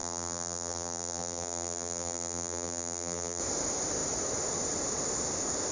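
Steady rush of water spilling over a low concrete weir into a river pool.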